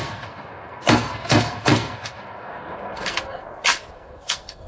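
Kalashnikov USA KS-12 semi-automatic 12-gauge shotgun firing a string of five shots of 2¾-inch double-aught buckshot, each one followed by a ringing echo, the first right at the start and the last about one and a half seconds in. The brand-new gun cycles every round without a stoppage on its L gas setting. Three fainter sharp cracks follow near the end.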